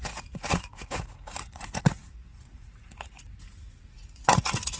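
Small hand trowel scraping and digging into earth and fine rootlets: a series of short scrapes and crunches, fewer in the middle, then a dense burst of scraping near the end.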